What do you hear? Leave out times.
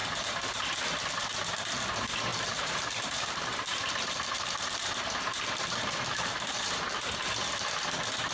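Homemade electric-motor-driven crank-and-linkage flapping machine running at speed, its metal linkages and pivots making a fast, dense rattle of clicks.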